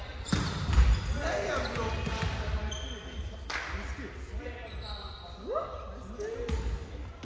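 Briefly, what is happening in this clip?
Indoor volleyball rally in a gymnasium.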